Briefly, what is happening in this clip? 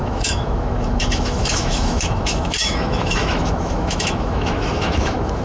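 Scattered light metallic clicks and taps from tools being handled, over a low steady background hum.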